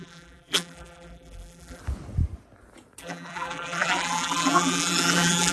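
A 12V Tobbi kids' ride-on truck gives a rising whine about three seconds in that climbs steadily in pitch for a couple of seconds and then fades. A sharp click comes under a second in.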